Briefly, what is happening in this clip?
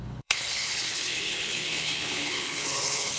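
A high-speed power tool runs on metal in a few stretches joined by abrupt cuts, its whine wavering in pitch under load.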